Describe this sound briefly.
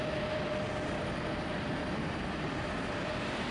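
Boeing 747's four jet engines running loud and steady.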